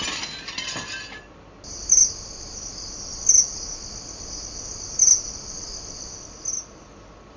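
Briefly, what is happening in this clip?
Crickets chirping steadily.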